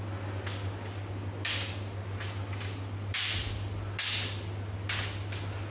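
Kendo sparring: bamboo shinai cracking against each other and against armour, with stamps on the wooden floor. About five sharp cracks over a steady low hum, the loudest two in quick succession near the middle.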